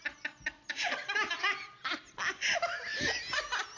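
Women laughing hard, in quick repeated breathy pulses, breaking into high wavering squeals about a second in.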